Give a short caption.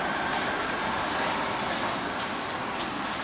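R46 subway train pulling away into the tunnel, its running noise on the rails slowly fading.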